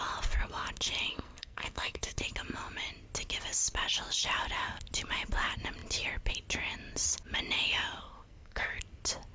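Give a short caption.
A woman whispering softly in short phrases, with small clicks between them.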